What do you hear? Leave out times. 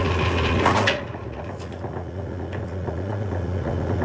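Metal lathe turning a brass part.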